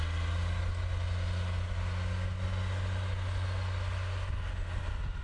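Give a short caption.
Diesel engine of a wheel loader clearing snow, running loud and close.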